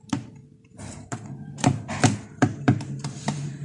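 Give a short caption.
Chicks pecking crumbled feed off a hard plastic tray floor.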